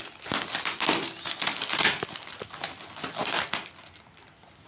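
Glossy plastic packaging crinkling in irregular bursts as hands grip and unwrap it, dying down near the end.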